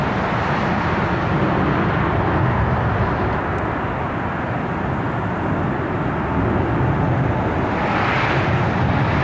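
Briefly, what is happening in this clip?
Jet engines of a large twin-engine airliner climbing out overhead.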